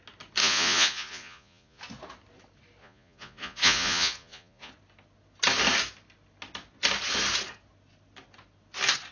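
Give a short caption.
Cordless drill-driver running in about a dozen short, irregular bursts as it backs screws out of a flat-screen TV's sheet-metal chassis, with the clatter of handled parts between the bursts.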